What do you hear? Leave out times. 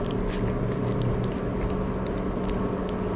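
Maltese puppy crunching and chewing dry kibble from a hand, a steady stream of small crisp crunches and clicks. A steady low hum runs underneath.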